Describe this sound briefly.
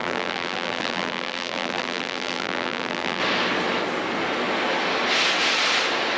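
Oxy-fuel cutting torch blowing a steady roar as it cuts the steel brake assembly off an axle hub.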